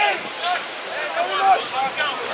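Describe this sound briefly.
Distant, unclear voices calling out across an outdoor soccer pitch during a stoppage in play.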